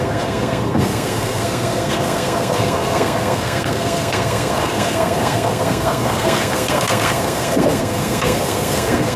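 Blackboard being wiped with an eraser, with scattered soft knocks and taps against the board, more of them in the second half. A steady room hum and hiss lie under it.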